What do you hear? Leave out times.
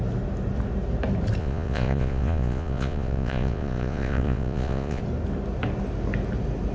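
Raw chicken pieces being turned through thick, wet spice paste in a glass bowl with two slotted spatulas: soft squelching broken by irregular clicks and taps as the utensils knock against the bowl. A low steady hum runs underneath.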